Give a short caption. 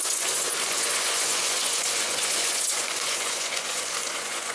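Magnesium shavings burning fiercely in a galvanized metal tub: a steady sizzling hiss with crackling sparks.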